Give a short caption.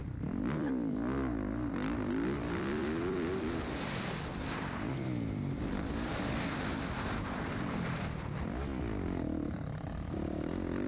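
Motocross motorcycle engine at race speed, heard from the rider's helmet, its pitch repeatedly climbing and dropping as the throttle is opened and closed through the gears and turns.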